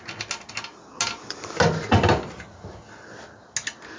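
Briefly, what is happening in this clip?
Light metallic clicks and taps of a bearing nut being fitted and threaded by hand onto a clothes dryer's drum axle.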